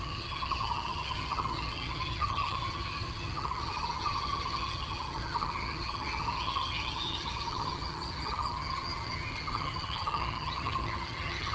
水上巷, 埔里鎮桃米里, Nantou County - early morning
Bird sounds, Crowing sounds, Morning road in the mountains